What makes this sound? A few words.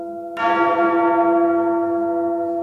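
bell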